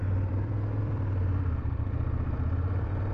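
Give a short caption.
BMW F 850 GS parallel-twin motorcycle pulling away.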